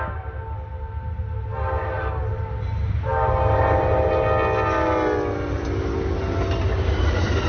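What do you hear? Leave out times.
Amtrak passenger train passing close by: the locomotive's multi-tone air horn sounds several blasts.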